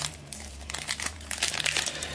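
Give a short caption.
Foil trading-card booster pack crinkling and tearing as it is opened by hand.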